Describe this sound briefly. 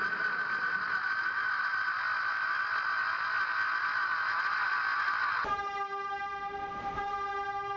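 Subway train running: the steady rumble and rattle of the car.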